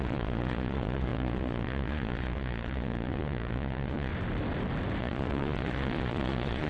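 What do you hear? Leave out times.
RC airplane in flight, heard through its onboard camera's microphone.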